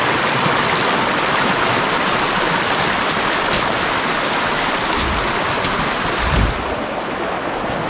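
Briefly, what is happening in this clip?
Mountain creek rushing: a steady wash of running water.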